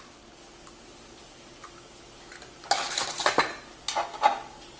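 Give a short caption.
Raw eggs being knocked and cracked against the rim of a glass mixing bowl, with clinks of shell and glass: a series of short sharp knocks in several clusters.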